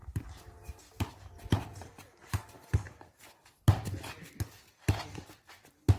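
A soccer ball being kicked and bouncing on stone paving: a string of sharp thuds at uneven intervals, about a dozen of them.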